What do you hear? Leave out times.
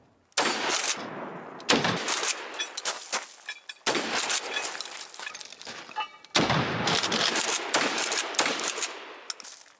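Gunfire.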